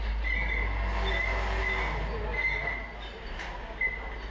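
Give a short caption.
Heavy truck's engine running with a low rumble.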